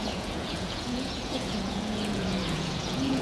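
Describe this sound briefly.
Background ambience of distant people talking, with faint bird calls.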